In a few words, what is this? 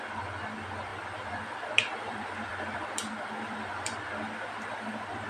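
bottle cap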